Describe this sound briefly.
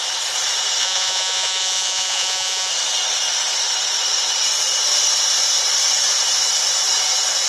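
Large sawmill band saw running steadily with a high whine while a long wooden plank is fed through its blade and ripped lengthwise.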